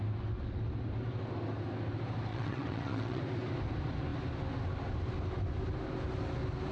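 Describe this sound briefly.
Three EMD diesel locomotives (GP38 and GP40 types) working hard as they pull a freight train upgrade: a deep, steady engine rumble.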